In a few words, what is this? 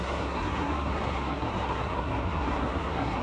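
snowmobile engine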